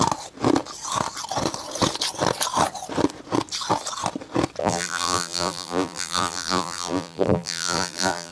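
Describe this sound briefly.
Ice being bitten and chewed: a fast, continuous run of sharp crunches as frost-coated ice discs break up between the teeth.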